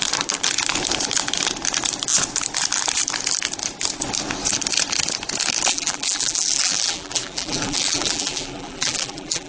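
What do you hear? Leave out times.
Shiny trading-card pack wrapper being torn open and crumpled by hand.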